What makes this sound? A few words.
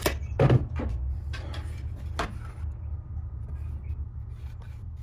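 sheet metal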